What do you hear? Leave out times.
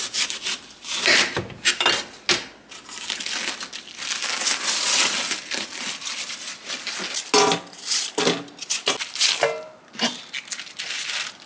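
Crunching and rustling knocks of napa cabbage being handled at a stainless kitchen sink.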